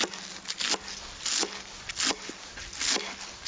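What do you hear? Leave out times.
Fresh spinach being chopped with a broad-bladed knife on a wooden cutting board.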